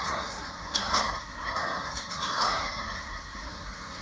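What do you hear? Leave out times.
Scuffling, rubbing and squeaks of bodies moving against each other and a gym mat during grappling, over a steady hum.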